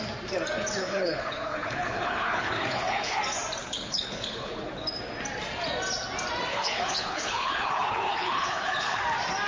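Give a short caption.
Gym noise of a basketball game: voices calling and shouting over a ball being dribbled on the hardwood court.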